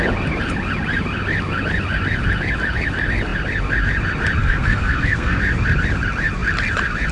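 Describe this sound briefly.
Spinning reel being cranked steadily against a hooked fish.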